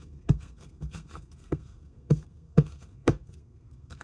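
Plastic-cased black ink pad patted repeatedly onto a rubber stamp to ink it: about six sharp taps, roughly two a second, the last ones loudest.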